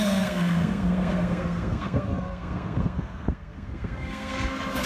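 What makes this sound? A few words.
race car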